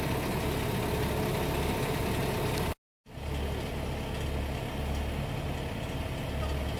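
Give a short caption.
Engine of a small tracked drill rig running steadily, a continuous low hum with an uneven throb.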